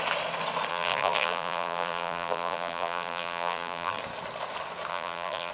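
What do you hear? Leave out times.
2009 GMC Sierra 1500 pickup's tyres crunching and popping over loose gravel.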